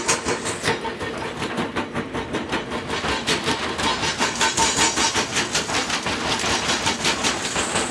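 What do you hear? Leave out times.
Vibrating grizzly feeder running under a load of boulders: a loud, steady mechanical rattle and rumble with a rapid, even pulse from the feeder's shaking deck and the rocks knocking on the steel.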